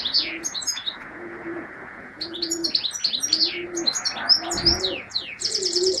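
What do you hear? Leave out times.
European goldfinch singing: two bursts of quick, high twittering chirps and trills.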